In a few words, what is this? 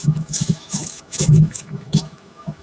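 clicks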